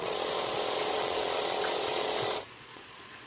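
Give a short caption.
Backpack pesticide sprayer's pump motor running with a steady hum. It starts suddenly.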